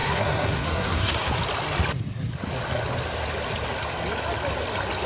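Shallow river water running steadily over gravel, an even rushing noise with a lot of low rumble. The sound dips briefly about two seconds in.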